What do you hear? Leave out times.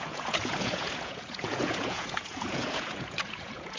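Double-bladed kayak paddle dipping and splashing into calm sea water, stroke after stroke.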